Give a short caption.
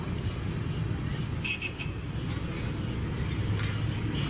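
Street traffic running steadily with a low rumble and background voices.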